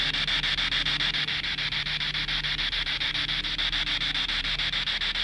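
Handheld radio used as a spirit box, sweeping rapidly through stations: steady loud static hiss chopped into fast, even pulses, with no voice coming through.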